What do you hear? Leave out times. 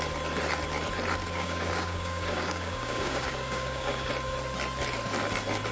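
Electric hand mixer running steadily, its twin beaters whirring and rattling in a plastic bowl as they beat a thick butter mixture.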